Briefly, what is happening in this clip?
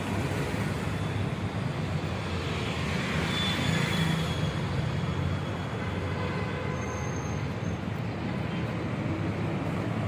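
Steady road traffic noise from a busy city street, with a few short high tones like horn toots.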